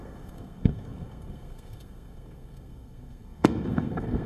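Aerial firework shell: a dull thud from the mortar launch about a second in, then a louder, sharper bang as a round star shell bursts near the end, followed by a few fainter pops.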